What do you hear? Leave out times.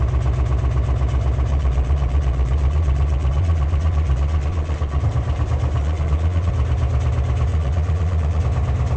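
Beko AquaTech front-loading washing machine running with a heavy hoodie inside: a steady low rumble that throbs rhythmically with the turning drum.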